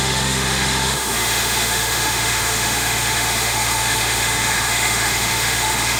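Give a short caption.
Diesel engine of a truck-mounted water well drilling rig running steadily.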